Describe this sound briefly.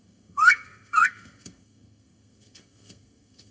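A young duck, about five weeks old, giving short, rising whistled peeps: a quick pair.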